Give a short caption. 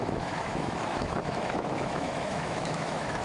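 Longboard wheels rolling over a concrete floor, a steady rumble that swells and eases, with wind on the microphone.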